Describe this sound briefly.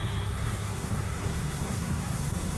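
A machine running steadily: a low engine-like hum under a continuous hiss. Short high-pitched tones come and go a few times.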